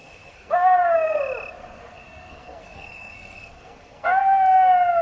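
A canine howling twice. A short howl about a second in drops in pitch as it ends, and a longer howl starts near the end, holding its pitch and then slowly sliding down.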